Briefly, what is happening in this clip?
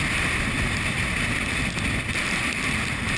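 Wind buffeting the microphone of a body-worn action camera: a loud, steady rumble and hiss.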